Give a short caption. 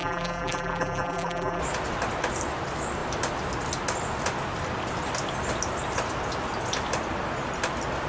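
Steady rain falling, with many individual drops ticking sharply and irregularly on nearby surfaces.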